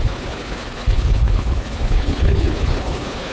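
A low rumbling noise that swells about a second in and eases off near the end.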